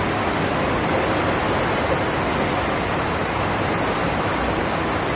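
Steady rush of hot water being poured into a rubber hot water bottle at a kitchen sink. It starts abruptly and stays even.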